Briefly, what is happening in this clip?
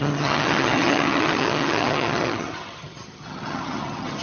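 Vertically sliding lecture-hall chalkboard panels being pushed up on their runners.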